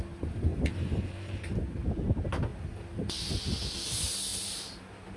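A burst of pressurised gas hisses from a hose for about a second and a half, starting a little past the middle. Before it, metal parts knock and clatter over a steady low hum.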